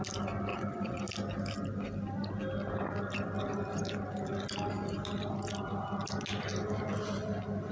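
Two people chewing and biting pizza close to the microphone, with scattered sharp clicks from the mouths. A steady low hum runs underneath.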